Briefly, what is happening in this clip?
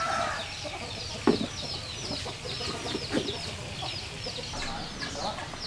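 Chickens calling in a yard.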